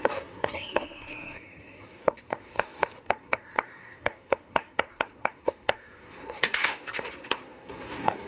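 Kitchen knife finely chopping garlic, a quick, even run of strokes at about four or five a second, with a short clatter near the end.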